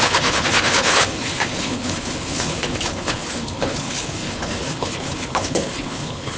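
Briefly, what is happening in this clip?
Shaving brush working lather onto a stubbled face.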